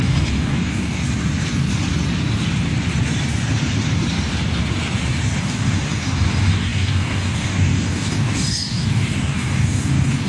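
Double-stack intermodal container cars of a freight train rolling past: a steady, loud rumble of steel wheels on rail. There is a brief high note about eight and a half seconds in.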